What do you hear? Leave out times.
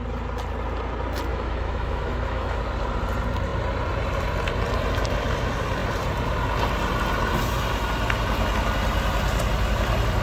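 Scania S500 tractor unit's 13-litre straight-six diesel running steadily with a low drone as the truck manoeuvres at low speed.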